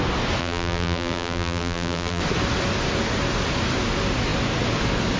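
River rapids: whitewater pouring over and between granite boulders, a loud, steady rush of water.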